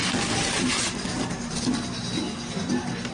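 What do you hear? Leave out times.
Packaging crinkling and rustling as a car phone mount is unpacked and handled, in two bursts, with a few sharp clicks from its plastic parts in between.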